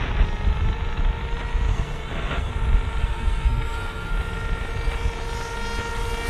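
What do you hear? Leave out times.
Electric brushless motor and pusher propeller of an S800 Sky Shadow FPV flying wing, whining steadily as it flies.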